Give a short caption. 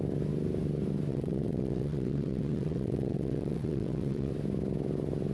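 Domestic cat purring steadily.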